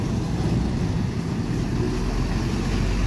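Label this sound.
truck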